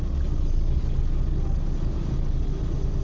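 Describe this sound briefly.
Steady low rumble of a truck's diesel engine idling, heard from inside the cab while the truck stands still.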